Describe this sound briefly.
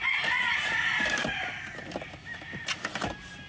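Sharp clicks and knocks of a car's plastic centre armrest being handled and pressed into place between the front seats. Several drawn-out animal calls sound in the background between them.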